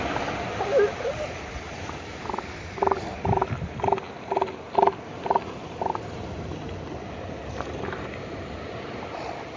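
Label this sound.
elephant seal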